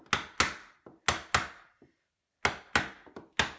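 Claw hammer striking a hardwood block held against a curved vinyl glazing stop, knocking the stop into a half-round window frame to seat it. About ten sharp wooden knocks, mostly in quick pairs, with a short pause before a faster run near the end.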